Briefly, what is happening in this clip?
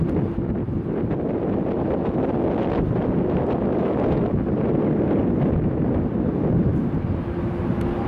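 Jet engines of taxiing airliners, a steady noise with a faint hum that comes and goes, mixed with wind on the microphone.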